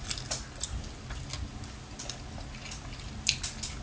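Eating at the table: scattered light clicks and taps of a fork and knife against a ceramic plate, with quiet chewing.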